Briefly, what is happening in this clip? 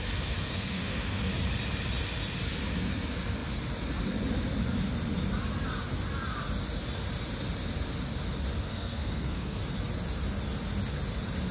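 Steady outdoor background noise.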